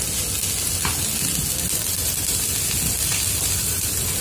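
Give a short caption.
Mixed vegetables sizzling in oil in a frying pan, a steady hiss with scattered small pops.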